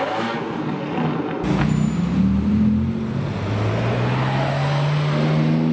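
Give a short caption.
Sports car engines accelerating away one after another, each rising in pitch through the revs with drops at the gear changes.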